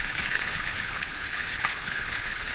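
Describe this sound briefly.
Skis sliding and carving over firm groomed snow on a fast descent: a continuous scraping hiss with small scratchy clicks, and wind rumbling on the camera microphone.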